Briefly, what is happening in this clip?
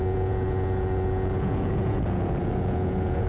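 Sport motorcycle engine heard from onboard at high speed on a race track, its note climbing steadily under full throttle along the straight over heavy low wind rush.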